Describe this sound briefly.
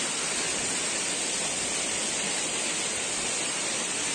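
Waterfall pouring down rock ledges into a shallow rocky stream: a loud, steady rush of falling water.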